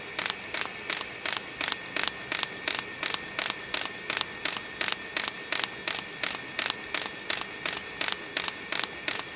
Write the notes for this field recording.
This is the sound of pages being collated on a machine at Williams Press, Berkshire, where the KNITSONIK Stranded Colourwork Sourcebook was printed.